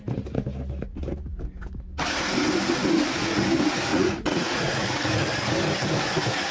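Electric hand mixer beating cake batter: loud, steady whirring that starts about two seconds in, breaks for an instant midway and stops just before the end.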